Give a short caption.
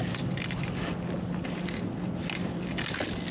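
Rustling and scraping as a small striped bass is held in a rag and a topwater popper is worked loose from its mouth, with a few sharp clicks and knocks.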